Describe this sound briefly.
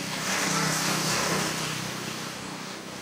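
A motor vehicle passing by.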